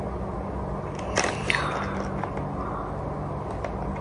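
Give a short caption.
Steady low room hum.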